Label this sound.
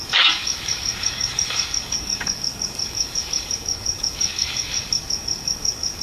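cricket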